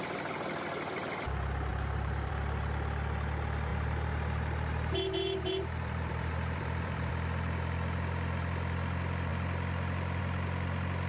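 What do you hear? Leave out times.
Engine sound of a big truck laid over the toy play.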